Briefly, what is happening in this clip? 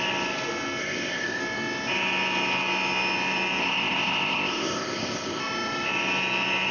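CNC milling machine spindle running with an end mill cutting a metal part held on a fourth-axis rotary chuck.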